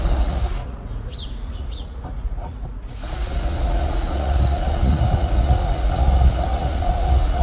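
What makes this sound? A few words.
power tool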